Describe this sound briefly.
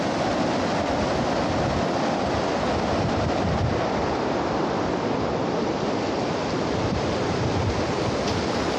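River water spilling and churning over a low stone weir.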